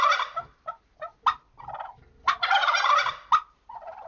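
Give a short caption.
A string of separate animal calls and growls, some pitched and some harsh.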